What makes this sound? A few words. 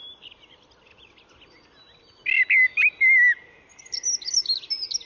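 blackbird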